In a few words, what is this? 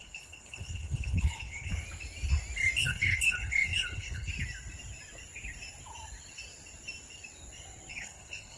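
bird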